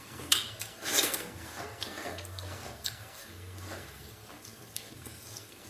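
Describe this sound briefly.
Fingers mixing and scooping rice and dal on large metal plates: irregular scrapes and clicks of hands and food against the metal, scattered through the whole stretch.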